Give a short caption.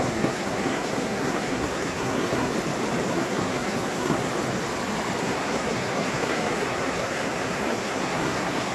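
Rain-swollen stream running fast over a small cascade: a steady rush of water.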